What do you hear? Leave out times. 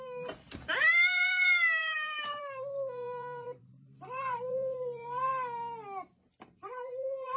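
Domestic cats squaring off: a series of about six long, drawn-out yowls.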